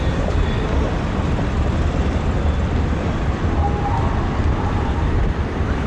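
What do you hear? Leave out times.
City street traffic: a steady low rumble of cars and vans passing on the road close by.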